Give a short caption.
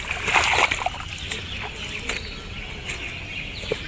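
Footsteps sloshing and splashing through shallow floodwater on a footpath.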